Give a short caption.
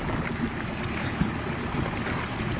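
Wind on the microphone and sea water lapping against a small boat's hull: a steady rushing noise with scattered light ticks.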